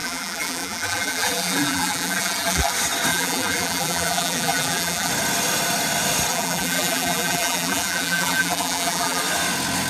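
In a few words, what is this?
angle grinder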